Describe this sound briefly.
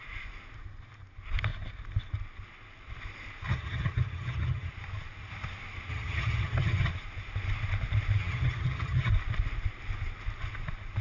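Wind buffeting the microphone of a camera on a downhill mountain bike at speed, over the rolling noise of knobbly tyres on a dirt trail. Scattered short knocks and rattles come from the bike hitting bumps.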